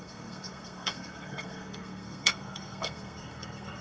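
A few sharp clinks of a metal spoon and a plate, the plate set down on a wooden table, three distinct taps with the second the loudest, over a steady low hum.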